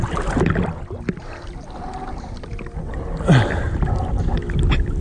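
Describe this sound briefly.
Sea water sloshing and splashing around a camera held at the waterline, in irregular bursts, with a rumble of water and wind on the microphone.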